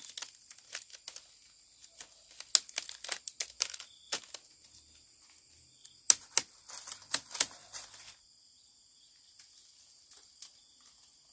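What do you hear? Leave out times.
Scattered sharp knocks and clicks, coming in clusters.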